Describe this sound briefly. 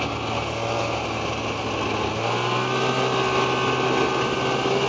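Snowmobile engine running under way, heard from the rider's seat.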